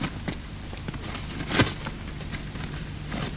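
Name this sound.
rustling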